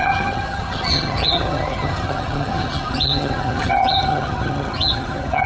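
Small birds chirping outdoors: short, high chirps every second or so, with a few lower calls among them.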